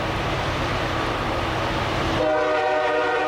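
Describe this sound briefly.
Air horn of a CSX diesel locomotive leading a double-stack container train.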